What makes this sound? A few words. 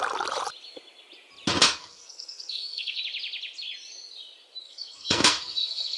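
pouring water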